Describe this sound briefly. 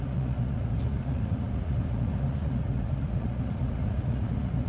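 NS SNG electric multiple unit running along the line, a steady low rumble of wheels and drive.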